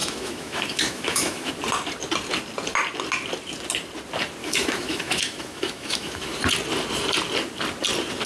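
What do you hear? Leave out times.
Cutlery clinking against bowls and plates in irregular light clicks as people eat, with some chewing.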